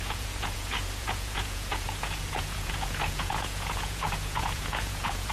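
Light, irregular crackles and clicks of newspaper being handled by hand, a few each second, over a steady low soundtrack hum that cuts off near the end.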